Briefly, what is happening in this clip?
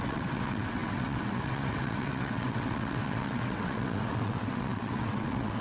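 Road traffic passing steadily: a continuous wash of tyre and engine noise from cars.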